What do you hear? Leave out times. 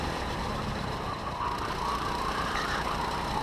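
Go-kart engine running hard under racing load.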